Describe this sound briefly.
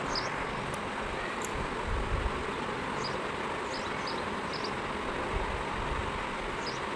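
Steady background hiss with many faint, short, high-pitched chirps scattered irregularly through it, and a couple of soft clicks.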